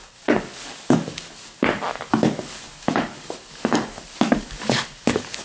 Sound effects > Human sounds and actions
footsteps, walking, hardwood01
footsteps, hardwood, walk, foley, walking